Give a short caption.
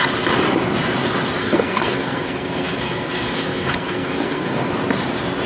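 A sheet of copy paper rustling, sliding and being creased by hand as it is folded, in many short crisp strokes.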